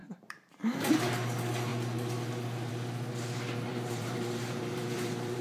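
Electric garage door opener switched on with a click about half a second in, its motor then running with a steady hum as it lifts the sectional door, whose sagging centre section is now braced with a 2x4 screwed across it.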